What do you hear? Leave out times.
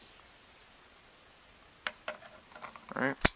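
Kershaw Half Ton folding knife being handled.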